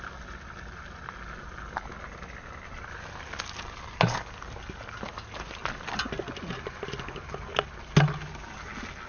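Plastic clicks and knocks as a water bottle is handled against the bars of a plastic pigeon transport crate, a few sharp ones standing out over a faint crackly hiss.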